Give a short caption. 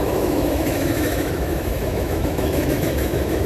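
Norfolk Southern freight train's cars rolling past at close range: a steady rumble of steel wheels on rail, with a few sharp clicks along the way.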